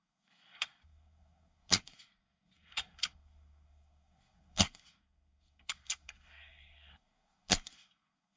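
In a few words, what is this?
air rifle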